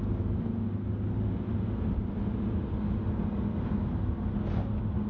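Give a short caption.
BMW 118d's four-cylinder turbodiesel heard from inside the cabin at track speed, over steady road and tyre noise.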